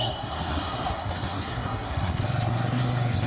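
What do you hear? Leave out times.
Motorcycle engine running steadily with road noise while riding through traffic.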